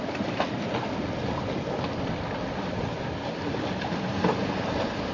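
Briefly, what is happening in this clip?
Wind buffeting the microphone outdoors: a steady low rumble and hiss, with a few faint short clicks scattered through it.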